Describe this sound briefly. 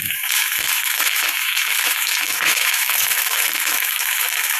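Potato fingers deep-frying in hot oil in a wok: a steady crackling sizzle with many small pops.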